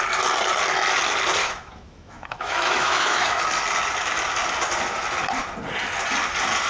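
Fireman Sam Wallaby 2 remote-control toy helicopter driving along a hard floor: its small electric motor and plastic gears whirr and rattle steadily. The sound cuts out briefly about two seconds in and then runs on. There is a single sharp click about five and a half seconds in.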